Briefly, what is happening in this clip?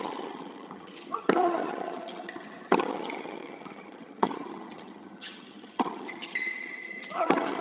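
A long tennis rally on an indoor hard court.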